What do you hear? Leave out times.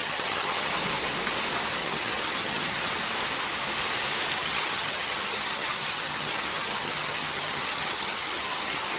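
Torrential thunderstorm rain pouring down in a steady, even hiss.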